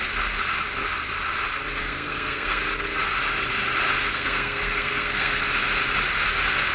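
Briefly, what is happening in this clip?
Honda VTR1000F Super Hawk's V-twin engine running at cruising speed, heard from the moving bike with steady wind and road noise over the microphone.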